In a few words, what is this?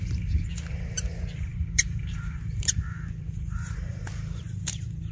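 plant stems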